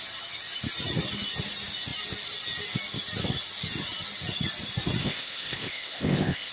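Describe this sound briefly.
Electric angle grinder with a cutting disc working along the joints of ceramic wall tiles to cut them out. After a moment it runs free with a steady high whine.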